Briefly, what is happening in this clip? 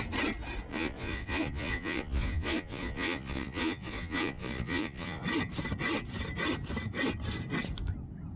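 Hand saw cutting through an old, rotten log, in quick, even back-and-forth strokes. It comes in two long runs with a short burst and a pause between them.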